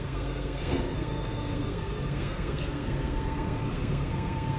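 Steady low background rumble with a constant hum at one pitch, and a few brief hissy sounds about one, two and a half, and three seconds in.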